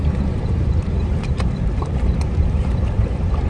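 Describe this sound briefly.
Steady rush of river rapids.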